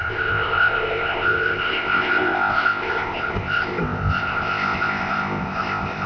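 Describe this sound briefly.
Airbus A340-500's four Rolls-Royce Trent 500 turbofans at climb power after takeoff, the jet noise swelling loud as the airliner passes overhead.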